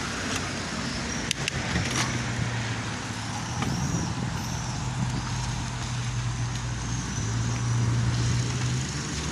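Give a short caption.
Street traffic: car engines running.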